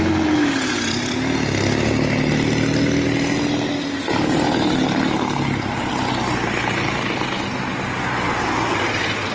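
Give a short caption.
Diesel tractor-trailer hauling a shipping container pulling away and accelerating past, its engine note climbing and dropping several times as it shifts up through the gears, with a high whistle rising and falling along with the engine.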